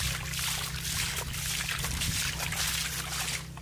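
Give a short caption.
Shallow muddy water splashing and trickling as hands dig through mud and fish flop in a drained rice-field channel. There are many small splashes and drips.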